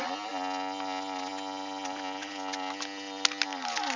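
Kingroon handheld battery-powered electric vacuum pump running on the valve of a filament vacuum storage bag, drawing the air out. It is a steady motor hum that starts suddenly, settles within a fraction of a second and holds, dipping slightly in pitch near the end as the bag empties. A few light clicks come near the end.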